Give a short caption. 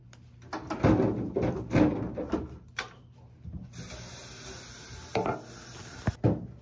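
Refrigerator shelves, door bins and jars being handled and wiped during cleaning: scattered knocks, rattles and rubbing.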